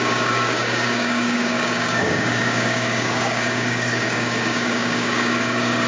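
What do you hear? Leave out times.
SCMI SC900 36-inch bandsaw running without cutting, with its upper wheel door open: a steady, even hum and whir from the belt-driven 9 hp motor and the spinning wheels and blade. It sounds smooth-running, with no knocks or rattles.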